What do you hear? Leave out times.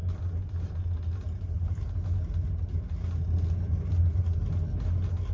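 Running noise of a moving sleeper coach.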